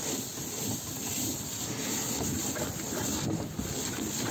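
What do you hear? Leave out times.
A crumpled paper towel rubbed back and forth over a table top in an irregular scrubbing.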